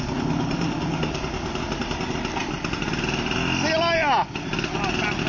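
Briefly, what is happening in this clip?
Classic motorcycle engines running as bikes pull away one after another, among them small BSA Bantam two-strokes.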